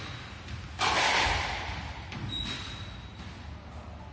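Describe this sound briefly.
Squash ball being struck by rackets and hitting the court walls in a rally: about four sharp thwacks.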